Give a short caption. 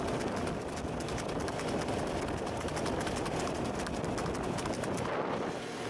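A motor vehicle's engine running at a steady road speed, with road and wind noise.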